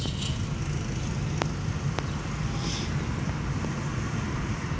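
Steady low rumble of a car's engine and tyres, heard from inside the cabin as it drives slowly along a street. A few faint sharp clicks sound over it.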